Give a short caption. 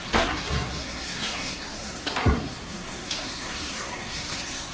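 An apartment's front door being shut.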